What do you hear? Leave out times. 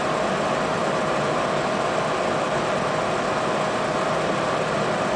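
Steady background hiss with a faint, unchanging hum, and no distinct sounds standing out.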